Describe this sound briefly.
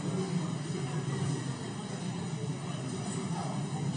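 Indistinct murmur of many people talking in a large chamber, over a steady low rumble.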